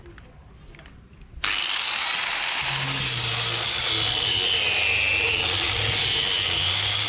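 A power grinder cutting into the steel of a machete blade, starting abruptly about a second in; its high whine dips and rises as the tool is pressed into the work.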